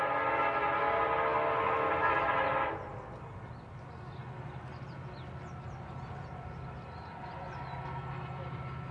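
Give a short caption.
Train passing, its locomotive horn sounding long blasts of a many-toned chord over the train's steady low rumble.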